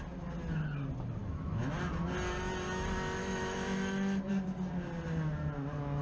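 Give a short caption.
Race car engine heard from inside the stripped cockpit under hard running. Its note holds high, drops and climbs again several times through the lap.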